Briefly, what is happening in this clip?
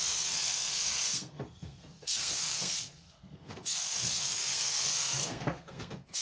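Compressed-air gravity-feed spray gun with a 1.8 mm nozzle spraying paint: a steady hiss that starts and stops in about nine bursts as the trigger is pulled and released.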